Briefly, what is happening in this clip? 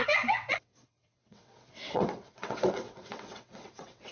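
Plastic bag rustling and crinkling in irregular bursts as a cat tussles with it, with short bursts of a person's laughter.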